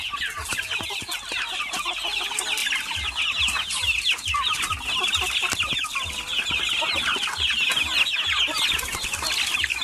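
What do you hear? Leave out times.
A flock of young chickens peeping continuously, many short high calls overlapping.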